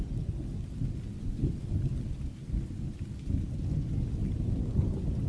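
Thunderstorm: a low rolling rumble of thunder that swells and fades several times, over a faint steady hiss of rain.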